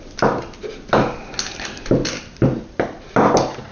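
About five sharp knocks and clacks of hard plastic and metal parts being handled, each with a short ring, the loudest about three and a half seconds in, as a motorcycle's indicators are worked out of the old tail tidy.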